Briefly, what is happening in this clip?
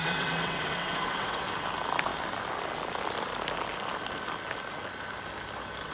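Battery-powered wooden toy train (Imaginarium N700 Shinkansen) running on plastic track.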